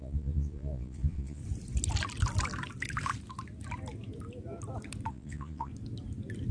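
Small water splashes and drips at the reservoir's edge, a close flurry of them about one and a half seconds in that thins to scattered drips, over a steady low rumble of wind on the microphone.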